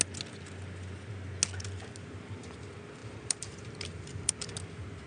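Scattered sharp snips and snaps of scissors cutting shoots and leaves being broken off a sugar apple tree, several in quick succession in the second half, over a low steady hum.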